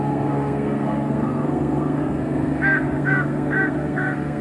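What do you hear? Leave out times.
A steady low hum with a bird calling.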